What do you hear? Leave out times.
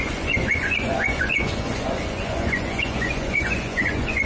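Yellow-vented bulbul singing in short, bubbly phrases of quick chirping notes.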